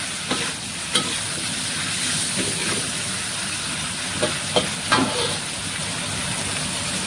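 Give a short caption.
Onion and bell pepper sizzling in a hot wok while a spatula stirs and scrapes them, with occasional sharp clicks of the spatula on the pan.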